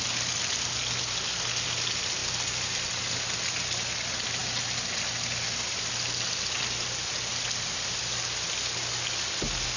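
Steady heavy rain, a constant even hiss, with a low hum beneath it and a single soft knock near the end.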